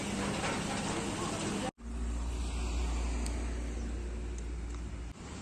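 Outdoor background noise with faint voices for about two seconds, then, after a sudden break, a steady low rumble of wind buffeting a phone's microphone for about three seconds, which cuts off abruptly.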